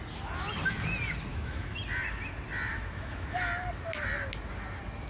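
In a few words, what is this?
crow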